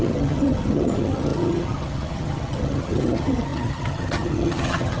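A flock of domestic pigeons cooing, with many low coos overlapping throughout. A single sharp click sounds about four seconds in.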